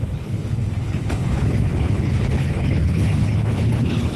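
Wind buffeting a phone's microphone: a loud, gusty low rumble with no engine tone.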